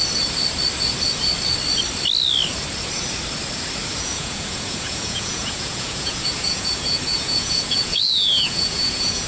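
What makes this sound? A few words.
bird call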